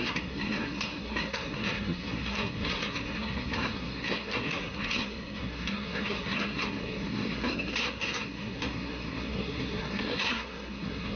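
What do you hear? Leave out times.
Hitachi crawler excavator's engine running steadily as it digs, with irregular sharp clanks and knocks from the bucket and boom linkage working the soil.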